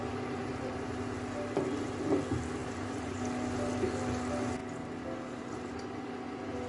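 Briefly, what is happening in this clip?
Induction cooktop humming steadily with its cooling fan running under a pan of melting butter.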